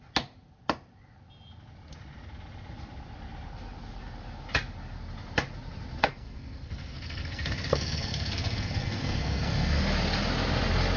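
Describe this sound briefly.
Sharp wooden knocks of a mallet striking the back of a fish knife to chop through a fish on a wooden table.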